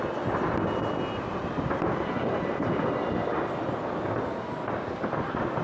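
Aerial firework shells bursting: a continuous rumble of booms with several sharper reports, the loudest about a half and one and a half seconds in.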